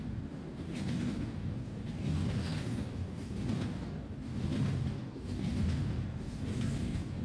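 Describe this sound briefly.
Double-stack intermodal freight cars rolling past at trackside.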